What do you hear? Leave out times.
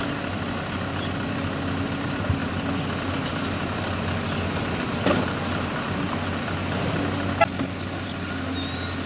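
Diesel engines of a Volvo EW160D wheeled excavator and a Scania R560 truck running steadily while the excavator digs dirt and dumps it into the truck, with a few sharp knocks from the bucket and the load.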